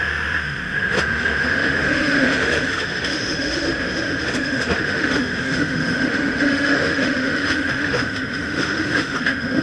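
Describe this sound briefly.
BMW R1200CL motorcycle's boxer-twin engine running while riding, with wind noise over the camera.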